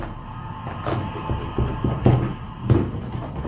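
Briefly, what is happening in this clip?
Hands patting and slapping a large sheet of homemade slime on a wooden countertop.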